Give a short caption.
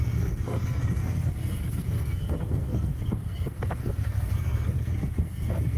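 Royal Enfield Continental GT 650's 648 cc parallel-twin engine running steadily as the motorcycle rides along, mixed with wind rush.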